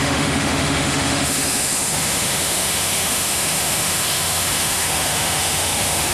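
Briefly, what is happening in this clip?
Band sawmill running with its blade cutting lengthwise through a log: a steady machine drone with a high hiss over it.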